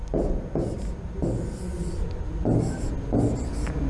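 Stylus strokes on an interactive smart board: a run of short, separate rubbing strokes as letters are written and circled.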